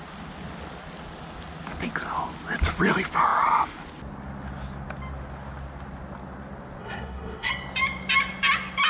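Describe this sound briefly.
Wild turkey calling.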